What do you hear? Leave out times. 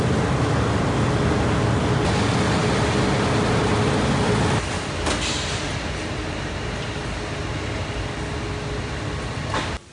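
Motorcycle engines and the ferry's machinery rumbling on the car deck during vehicle loading, over a steady hum.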